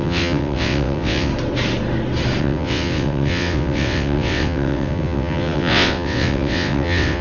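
Hairbrush swishing over short, close-cropped hair in quick repeated strokes, about two to three a second, brushing the hair toward its wave pattern. A steady low hum sits underneath.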